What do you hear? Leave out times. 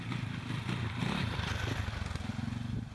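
Off-road dirt bike engines running on a trail.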